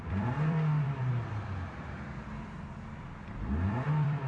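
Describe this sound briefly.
2011 Mitsubishi Lancer Sportback ES's 2.0-litre inline-four revved in park, about six quick blips, each rising from idle, holding flat at the top and falling back. The revs top out at the rev limiter, around 4,500 RPM.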